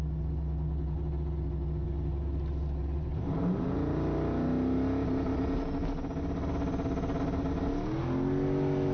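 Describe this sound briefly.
Turbocharged 408 LS V8 heard from inside the cabin, running at a low steady idle.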